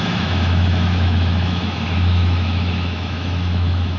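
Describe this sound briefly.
Diesel railcars (State Railway of Thailand THN/NKF-type DMU) running past and pulling away.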